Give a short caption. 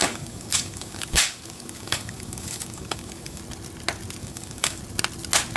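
Wood fire burning in a fireplace, the logs crackling with irregular sharp pops and snaps, some coming in quick clusters, over a soft steady background.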